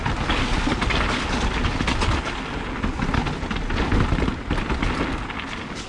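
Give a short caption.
Mountain bike descending a rocky trail: wind buffeting the on-bike camera's microphone, tyres crunching over gravel and stone, and the bike rattling and knocking over the bumps.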